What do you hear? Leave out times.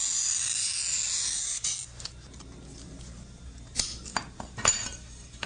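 Glass cutter scoring a sheet of stained glass.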